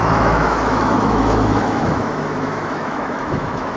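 Steady rumble of passing vehicle noise with a low engine hum that stops about two seconds in.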